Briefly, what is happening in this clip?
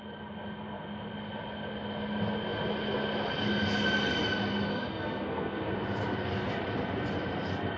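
A ČD RegioPanter electric multiple unit pulling into the platform, its traction-motor whine growing louder as it approaches, with a few short clicks from the wheels.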